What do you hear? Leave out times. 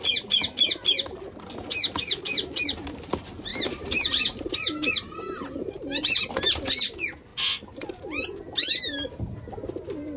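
Domestic pigeons cooing continuously. Over the cooing come runs of quick, high, repeated chirps from other birds.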